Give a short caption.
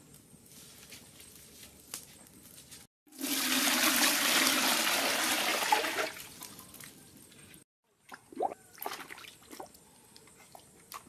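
Water poured from a metal bowl into a large metal pot.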